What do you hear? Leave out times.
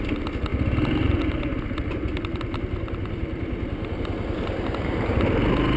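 Yamaha XTZ 125 motorcycle's single-cylinder four-stroke engine while riding.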